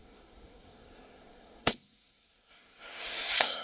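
A single sharp .308 rifle shot about two seconds in, the loudest sound. Near the end comes a second sharp metallic click, followed by a brief ringing tone.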